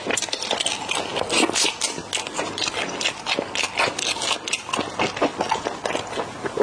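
Small plastic-and-foil snack packets of latiao (spicy gluten strips) crinkling and being torn open in the hands, as a run of irregular sharp crackles. A bite and chewing come near the end.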